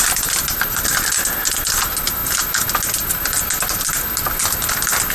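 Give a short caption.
A Panini Select hockey card pack's wrapper being worked and torn open by hand.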